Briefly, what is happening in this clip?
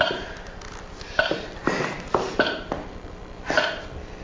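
A string of short, sharp pitched sounds, about ten in all, in an irregular rhythm.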